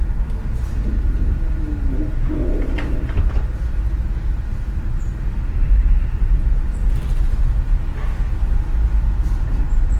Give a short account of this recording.
ambience in the backyard, Saturday around noon, a pidgeon makes strange sounds. (Sony PCM D50, Primo EM172)